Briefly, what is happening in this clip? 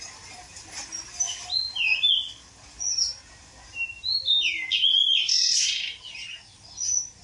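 Pied bushchat (decu) singing.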